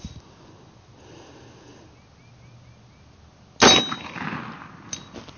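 A single shot from an AirForce Texan .45-calibre big bore air rifle about three and a half seconds in: a sharp crack followed by a metallic ring that dies away over about a second.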